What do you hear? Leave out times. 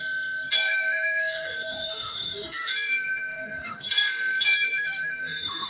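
Hindu temple bells struck repeatedly.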